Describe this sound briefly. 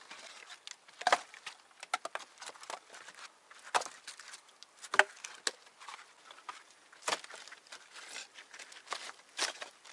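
Wood being worked by hand: irregular sharp knocks and snaps.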